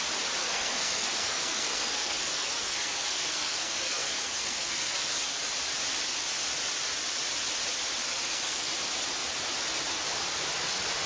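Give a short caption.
Small waterfall pouring over rocks into a pool: a steady, unbroken rush of water.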